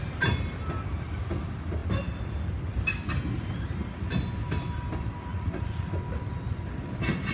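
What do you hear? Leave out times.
Norfolk Southern freight train of covered hopper cars rolling past: a steady low rumble of wheels on rail, broken by irregular clicks and clanks.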